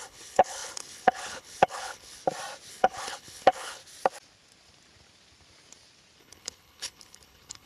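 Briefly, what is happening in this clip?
Kitchen knife chopping on a wooden cutting board: irregular cuts.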